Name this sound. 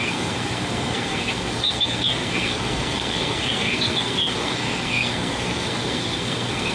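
birds and insect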